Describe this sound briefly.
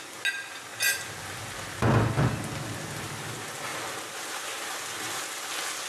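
Vegetables frying in a frying pan with a steady sizzle.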